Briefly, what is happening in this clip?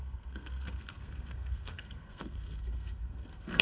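Plastic interior trim and its retaining clips in a Ford Focus being pried and pulled loose by hand.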